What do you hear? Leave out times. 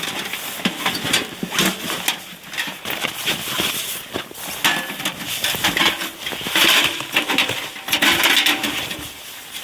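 Handling noise from unpacking a metal tent stove from its soft case: fabric rustling with frequent light clicks and metal clinks, coming in irregular clusters.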